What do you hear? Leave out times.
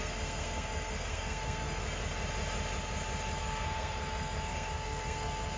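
EMD GP60 diesel locomotive pulling autorack cars slowly, its engine running with a rhythmic low beat under a thin, steady squeal.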